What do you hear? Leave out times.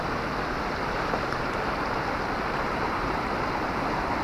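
Steady rush of a shallow, fast-flowing stream running over riffles.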